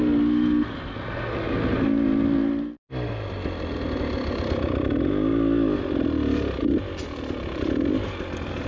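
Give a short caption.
Dirt bike engine running under load, revving up and down in repeated bursts as the throttle is opened and closed.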